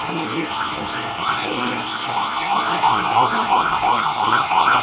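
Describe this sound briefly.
Emergency vehicle siren on a fast yelp.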